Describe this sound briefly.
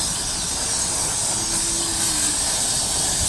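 Garden hose pistol-grip spray nozzle shooting a steady jet of water onto mesh screen panels, an even hiss.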